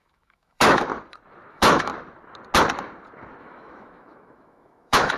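Four shotgun shots fired at partridges, three in quick succession about a second apart and a fourth a couple of seconds later. Each shot is followed by a long echo.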